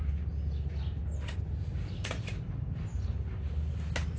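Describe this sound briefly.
Soft rustling of a hand stroking and scratching a baby monkey's fur on a cloth pillow, with a few sharp clicks, over a steady low hum.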